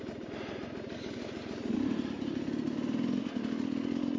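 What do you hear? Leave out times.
Sherco 300 SE Factory two-stroke dirt bike engine at low speed in first gear, revving up in short bursts and dropping back to a low putter over and over as it picks its way through tight terrain.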